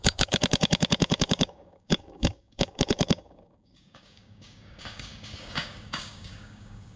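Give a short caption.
Paintball marker firing rapid-fire.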